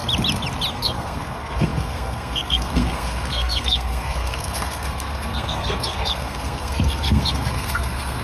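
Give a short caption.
Two-month-old Lemon Millefleur Sablepoot bantam chicks peeping: short high cheeps in quick runs, on and off throughout.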